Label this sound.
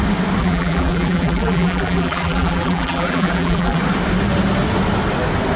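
hall ambience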